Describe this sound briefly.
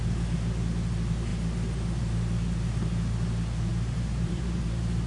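Steady low mechanical hum with a faint hiss, unchanging throughout.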